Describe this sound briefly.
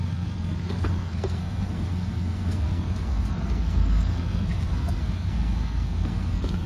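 Steady low hum while lemon and ginger slices simmer in water in a pot on the stove.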